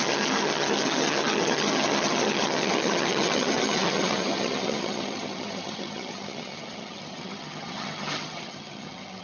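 Loaded coal hopper cars of a freight train rolling past on the rails. The sound is loud at first, then fades steadily from about three and a half seconds in as the end of the train passes and draws away.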